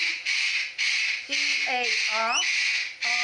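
Lorikeets screeching, a harsh, almost unbroken din in several long bursts with short gaps between them. A person's voice sounds over them in the middle and at the end.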